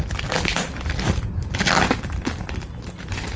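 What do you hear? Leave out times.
Plastic courier mailer crinkling and tearing as it is ripped open and pulled off a cardboard box: an irregular run of rustles with a few sharper, louder crackles.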